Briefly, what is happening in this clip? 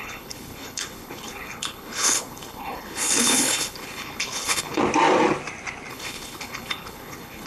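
A person eating: chewing food, with scattered sharp clicks of chopsticks and a spoon against ceramic bowls and dishes.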